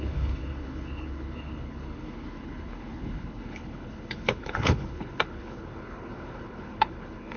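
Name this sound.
car door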